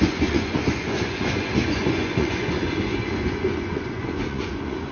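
Freight train of open gondola wagons rolling past at close range, the wheels clattering and rumbling on the rails. The sound eases off as the last wagon passes near the end.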